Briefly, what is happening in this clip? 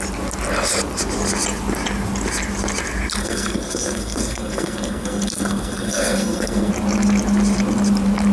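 Close-miked eating: biting into and chewing khinkali dumplings and broccoli, with many sharp mouth clicks and snaps.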